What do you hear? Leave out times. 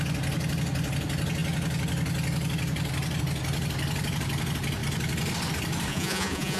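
Harley-Davidson V-twin motorcycle engine idling steadily shortly after a cold start.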